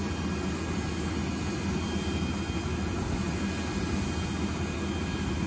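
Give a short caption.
Steady mechanical drone with a faint high whine from ground power equipment running for an Avro Vulcan's preflight checks; the bomber's own jet engines are blanked off and not running.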